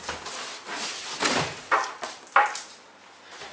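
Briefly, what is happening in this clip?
Cardboard boxes and packaging being handled and moved: a few short scraping rubs and dull knocks of cardboard.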